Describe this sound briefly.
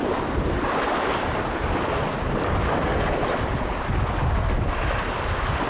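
Wind buffeting the microphone over choppy sea waves washing and splashing.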